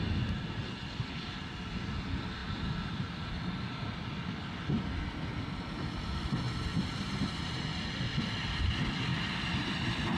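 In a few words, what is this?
train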